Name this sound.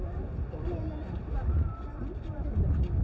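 wind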